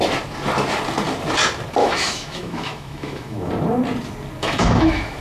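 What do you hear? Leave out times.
Soft footsteps and fabric rustling.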